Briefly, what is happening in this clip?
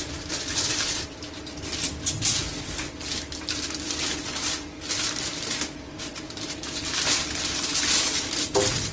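Aluminium foil crinkling in irregular crackly rustles as hands fold and crimp it tightly around a fish, over a faint steady hum.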